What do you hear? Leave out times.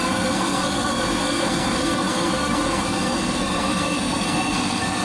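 Essex Silver Line 8-inch drum floor sander running: its 120-volt electric motor and spinning sanding drum give a steady, loud mechanical hum.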